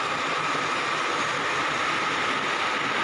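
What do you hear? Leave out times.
Lifting machinery running steadily while lowering a stack of mild steel plates: a constant whine over a low engine hum, with no clanks of metal.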